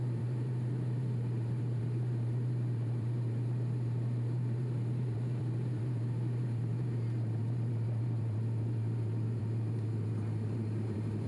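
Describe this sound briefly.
Cabin sound of a turboprop airliner climbing after takeoff: the steady drone of the engines and propellers.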